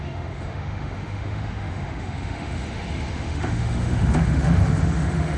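Car driving across a railroad crossing, a low engine-and-tyre rumble that grows louder about three seconds in and is loudest near the end, where the sound cuts off abruptly.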